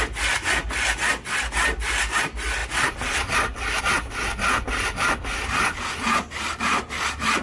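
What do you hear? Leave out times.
Handsaw cutting across a palm wood axe-handle blank in rapid back-and-forth strokes, making a series of crosscuts down to the marked outline, with a few short pauses between cuts.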